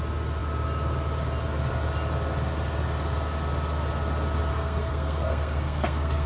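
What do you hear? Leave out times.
Kubota DC70 combine harvester's diesel engine running steadily as the tracked machine drives slowly, a constant low hum.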